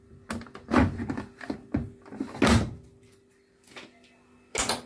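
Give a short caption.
Irregular knocks, thuds and clicks from a front-loading washing machine's door and controls being handled.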